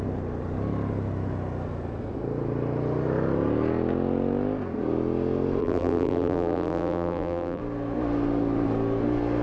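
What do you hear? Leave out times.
Aprilia Tuono 1000R's V-twin engine heard onboard, revving hard: pitch climbs under acceleration and falls as it slows for the bends, with several sudden drops in pitch at gear changes or throttle closures.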